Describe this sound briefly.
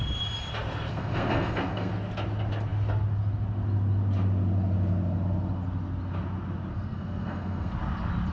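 A truck engine idling steadily, with scattered metal clanks and knocks from work on a steel car-hauler trailer.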